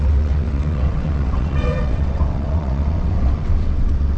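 Road traffic with engines running as a steady low rumble. A vehicle horn gives one short toot about two seconds in.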